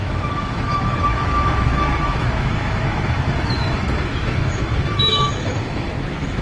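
Cordless electric hair clipper running steadily as it trims hair, over a low, steady rumble of outdoor traffic.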